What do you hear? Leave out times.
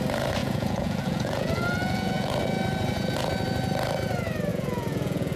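Small engines of Shriners' miniature parade cars running as they drive past.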